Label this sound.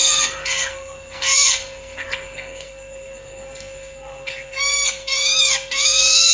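shrike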